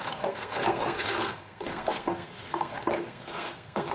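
Wooden spatula scraping and rubbing against a metal pan as it stirs lumps of jaggery in water, dissolving the jaggery. It comes as a series of irregular short scrapes.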